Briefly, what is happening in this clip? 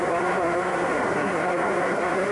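Diesel locomotive engines running steadily: a constant mechanical rumble with several held humming tones that barely change.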